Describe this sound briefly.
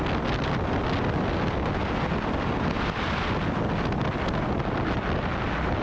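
Steady wind rushing over the microphone of a motorcycle under way, with engine and road noise underneath.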